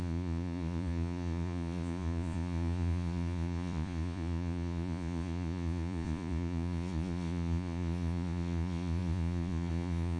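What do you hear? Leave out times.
Volvo FH 500 truck's 13-litre straight-six diesel running steadily on the move: an even low drone mixed with road rumble, with no gear changes or sudden sounds.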